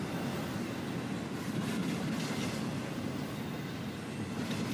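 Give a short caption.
Double-stack intermodal freight train rolling past close by.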